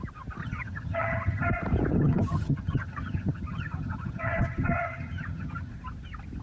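A flock of young pullets clucking and peeping, with two louder, drawn-out squawks about a second and about four seconds in, and a few sharp knocks among them.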